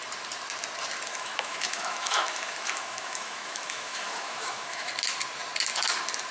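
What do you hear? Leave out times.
Budgie nibbling dry sourdough toast with its beak.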